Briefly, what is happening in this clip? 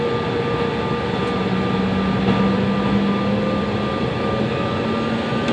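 CRJ-900 jet engines heard from inside the cabin, with a steady whine at low power.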